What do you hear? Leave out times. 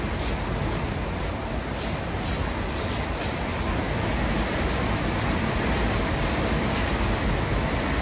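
Hurricane wind howling steadily against a house, with frequent sharp knocks and rattles from the building being buffeted.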